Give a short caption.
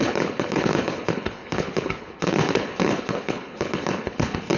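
Aerial fireworks display: rapid volleys of shell bursts and bangs in dense clusters.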